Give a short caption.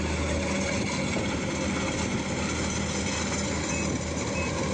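Thai-built 105 rice combine harvester running steadily as it cuts and threshes standing rice: a continuous engine and machinery drone.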